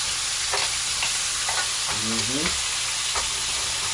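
Marinated swordfish steaks sizzling steadily on a hot, oiled grill plate, with a few light clicks of metal tongs against the grill.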